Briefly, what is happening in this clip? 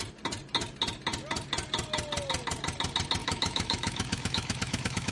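Tractor engine starting: a few cranking sweeps.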